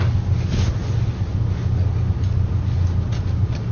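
A steady low hum runs throughout, with a few faint, soft scrapes of a spoon scooping seeds out of a halved cantaloupe.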